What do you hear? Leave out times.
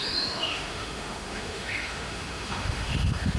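Red-whiskered bulbul calling at its nest.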